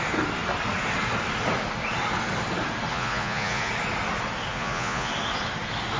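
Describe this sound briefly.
A field of 1/10-scale 2WD electric buggies with 17.5-turn brushless motors racing on an indoor dirt track: a steady mix of motor whine and tyre noise that rises and falls with throttle.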